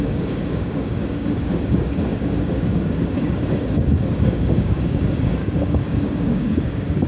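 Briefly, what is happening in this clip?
CSX freight train's loaded flatcars rolling past with a steady rumble of steel wheels on rail.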